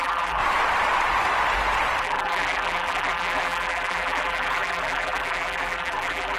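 Applause, a steady wash of many hands clapping that slowly fades. A low rumble comes in just before the end.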